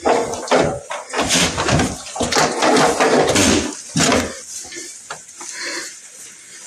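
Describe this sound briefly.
Goats pulling and chewing hay at a wooden feeder: irregular rustling and crunching of dry hay, with scattered knocks.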